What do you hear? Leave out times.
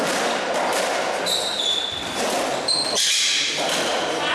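Racketball rally on a squash court.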